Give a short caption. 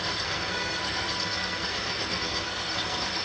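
Metal lathe running steadily with a constant whine from its drive, while an end mill in the chuck cuts a slot in a brass bar fed slowly on a milling attachment.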